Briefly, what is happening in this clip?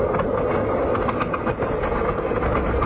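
Mystic Timbers, a GCI wooden roller coaster, with its train running along the track at speed: a steady, loud rumble and clatter of the wheels on the wooden track.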